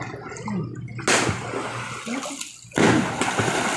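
River water struck hard twice, about a second and a half apart, each a sharp slap followed by spattering spray: the surface beaten to scare fish into a net.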